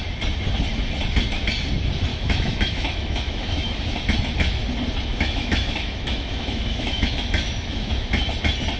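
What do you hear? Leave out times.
Passenger train of LHB coaches running past: a steady rumble of wheels on rail with a continuous run of clicks as the wheels cross rail joints.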